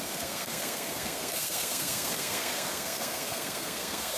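Ocean surf washing over a shallow beach, with wind buffeting the microphone; the rush swells louder for about a second, a little under two seconds in.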